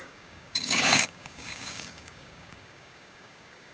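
A short scrape of a tool digging into dry, gravelly sand about a second in, followed by a fainter rustle of grit that dies away by about two seconds.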